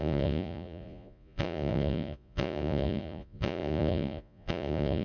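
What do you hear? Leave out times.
Rifle gunfire at an outdoor range.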